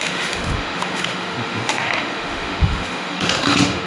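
Scattered light clicks, taps and rustles of parts being handled on a table, with a few soft thumps as foam-padded carbon-tube landing gear legs are set down on a cutting mat, most of them in the second half.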